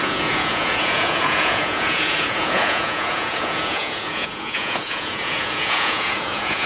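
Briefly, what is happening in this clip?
Vacuum cleaner running steadily, its hose nozzle sucking dirt and debris out of a car's engine bay, with a faint steady whine and brief scratchy clicks as the nozzle works around the parts.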